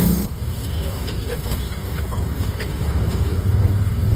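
Metal spatula clicking and scraping on a hot flat griddle (tawa) as paneer cubes are pushed about and a paratha is cut into slices, a few light separate clicks over a low steady hum.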